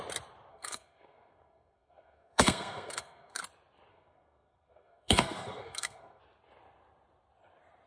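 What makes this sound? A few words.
shotgun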